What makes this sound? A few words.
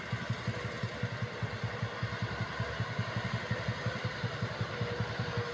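truck engine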